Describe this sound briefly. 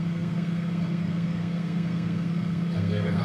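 Microwave oven running: a steady, unchanging low hum.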